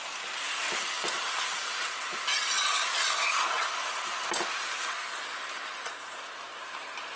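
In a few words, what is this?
frying pan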